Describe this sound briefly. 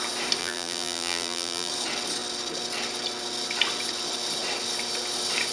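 HHO (oxyhydrogen) electrolysis cell running, giving a faint steady hiss with scattered small bubbling pops and ticks as it makes gas.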